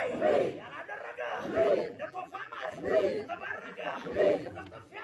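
A large crowd chanting in unison, a loud group shout with a falling pitch repeating evenly about every second and a quarter.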